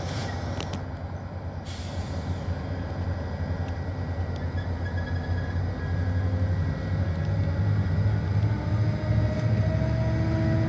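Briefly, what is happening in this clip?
GO Transit diesel commuter train at the station platform, its locomotive engine running with a steady low hum.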